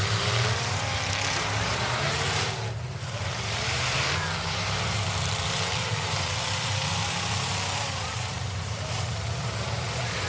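Several demolition derby cars' engines running and revving together: a loud, steady low drone with revs rising and falling throughout.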